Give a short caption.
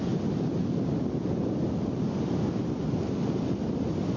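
Surf breaking on a sandy beach mixed with wind blowing across the microphone, a loud, steady rush with no break.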